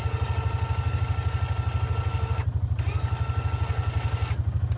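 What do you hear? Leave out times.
Side-by-side UTV's 550cc engine idling with a steady low rumble.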